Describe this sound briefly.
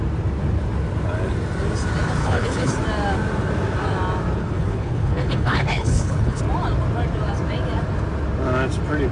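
Steady low rumble of a semi truck's diesel engine and tyres, heard inside the cab while it drives down the highway.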